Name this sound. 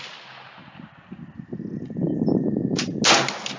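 rifle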